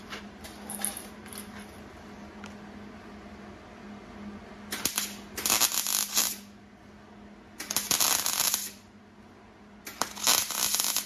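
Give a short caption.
Wire-feed (MIG) welder laying tack welds on thin, old sheet-steel hood metal at a low power setting.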